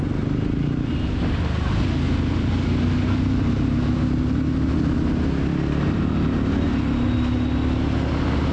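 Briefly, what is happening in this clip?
Bajaj Pulsar 150's single-cylinder engine heard from the saddle, accelerating with its pitch climbing in stretches as it pulls up through the gears, over steady wind and road rush.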